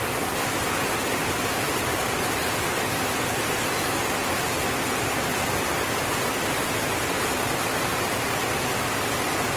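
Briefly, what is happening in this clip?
Rain falling steadily on a tin roof: a dense, even hiss with no single drops standing out.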